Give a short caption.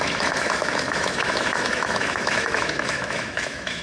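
Audience applauding, with many hands clapping at once.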